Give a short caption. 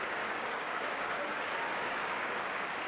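Large cricket-ground crowd applauding steadily, greeting a wicket that has just fallen to a catch in the outfield.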